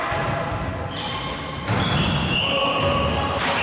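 Volleyball rally in an echoing sports hall: the ball being struck and bouncing, with voices and several high, held notes over the top.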